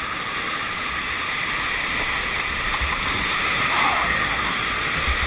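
Steady rush of whitewater pouring over boulders in a mountain creek.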